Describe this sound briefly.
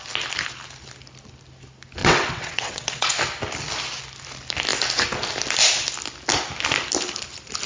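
Glossy slime with small foam beads being squeezed and stretched by hand.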